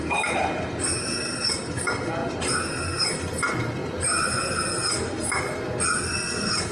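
Bench drill press bit cutting into an aluminium motorcycle wheel hub flange: a high ringing tone comes in short repeated spells about every second and a half, with sharp clicks between them.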